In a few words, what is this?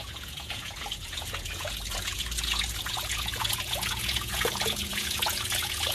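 water feature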